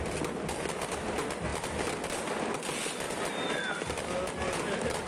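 Aerial fireworks bursting and crackling without pause, many sharp pops overlapping into a dense racket, with a few short whistling glides.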